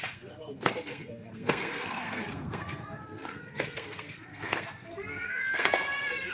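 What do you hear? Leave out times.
Footsteps knocking on a bamboo-slat footbridge.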